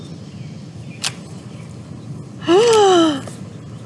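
A woman's short wordless vocal exclamation, a drawn-out "ohh" that falls in pitch, about three-quarters of the way in. It comes after a single sharp click about a second in.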